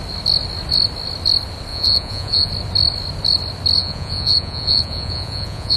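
Crickets chirping: a steady high trill with louder pulses about twice a second, over a low rumble.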